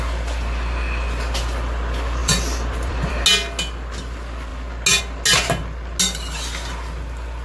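Metal spoon stirring vegetables in an enamelled cast-iron pot, knocking and clinking against the pot's sides and rim about six times, the loudest about three seconds in.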